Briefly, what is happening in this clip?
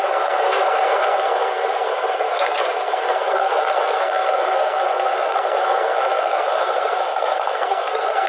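JCB 3DX backhoe loader's diesel engine and hydraulics running steadily while it digs and loads earth, with a few sharp knocks and clatters as soil and stones drop into a tractor trolley.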